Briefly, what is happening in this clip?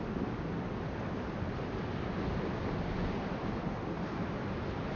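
Fast, choppy river water rushing steadily around an inflatable raft, with wind buffeting the microphone.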